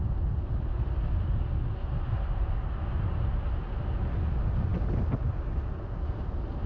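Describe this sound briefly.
Wind buffeting the microphone of a camera on a moving bicycle.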